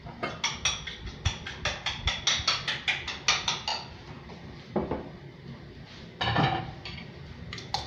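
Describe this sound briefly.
Kitchenware clattering: scattered knocks and clanks of dishes and utensils.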